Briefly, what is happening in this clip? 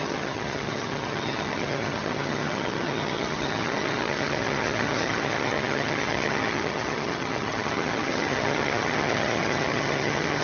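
A motor vehicle driving, its engine and tyre noise heard from inside the vehicle.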